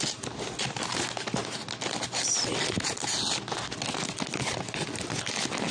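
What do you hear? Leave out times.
Crinkly packaging of a Disney Doorables mystery pack crackling and tearing as it is handled and torn open by hand, with dense irregular crackles throughout.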